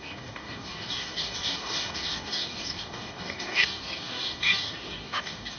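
Zebra finches calling: short chirped calls, several in the second half, over a steady background of soft chirping from caged finches.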